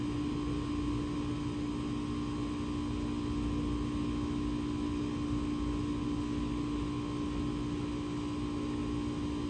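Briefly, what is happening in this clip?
A steady hum made of a few fixed tones over a low rumble, unchanging throughout.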